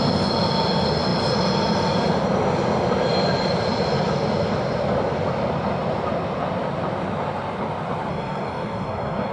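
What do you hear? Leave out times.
Diesel-hauled freight train of open wagons rolling across a viaduct.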